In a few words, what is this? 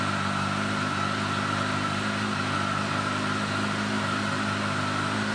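motorcycle engine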